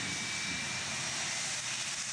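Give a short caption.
Jet engines of an American Airlines Boeing 757 at taxi power.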